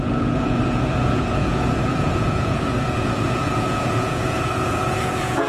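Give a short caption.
Loaded coal hopper cars rolling past on the rails.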